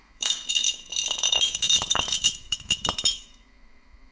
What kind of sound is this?
Sound effects > Objects / House appliances
Glass bottle rolling 6
Concrete, Floor, Bottle, Glass, Wine, Rolling